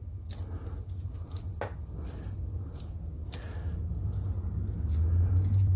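Close handling sounds of disposable-gloved hands working epoxy putty into a steel lathe cross-slide nut on its lead screw: soft rubbing and squishing with scattered small clicks, one sharper click about one and a half seconds in. A steady low hum underneath grows louder about four and a half seconds in.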